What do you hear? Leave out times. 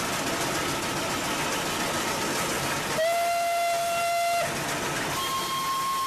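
Steam traction engines running along a road with a steady noisy rush.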